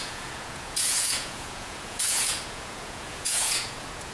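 Aerosol spray paint can fired through a clip-on trigger grip in four short hissing bursts, about one and a quarter seconds apart, each laying down a stripe of paint.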